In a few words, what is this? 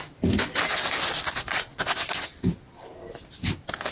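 paper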